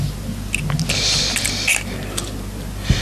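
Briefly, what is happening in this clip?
Screwdriver working on a plastic contactor housing, with scattered small clicks and taps of the screwdriver and plastic parts being handled.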